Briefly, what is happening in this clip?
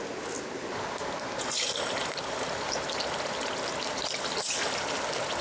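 A river flowing steadily.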